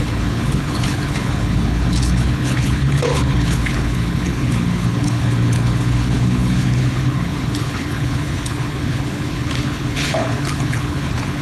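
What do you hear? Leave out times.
Steady low hum of a restaurant dining room, with faint chewing from two people eating sandwiches. A few small knocks and clicks come through.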